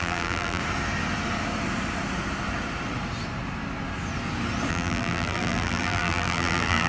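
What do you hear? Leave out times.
Cat 559C knuckleboom loader's diesel engine running and working the hydraulics as the boom swings and the machine slews.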